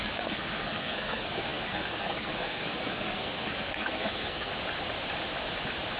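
Underwater ambience picked up by a diving camera: a steady faint hiss with scattered small clicks and crackles.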